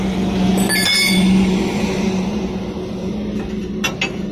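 A single sharp metallic clink that rings briefly, about a second in, from metal parts knocking together during a lorry tyre change. A steady hum runs underneath, and two light clicks come near the end.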